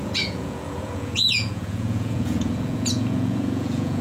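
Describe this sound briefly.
Caged songbirds chirping: short, sharp notes that sweep down in pitch, scattered throughout.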